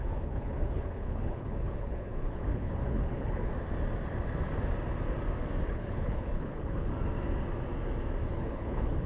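Steady rush of wind on the action camera's microphone over the running Honda Hornet 160R's single-cylinder engine, cruising at highway speed on a motorcycle.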